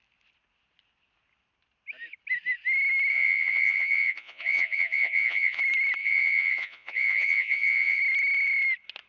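A hand-held whistle blown very loudly in about four long blasts, starting about two seconds in. The pitch is shrill and steady, with a fluttering trill in places.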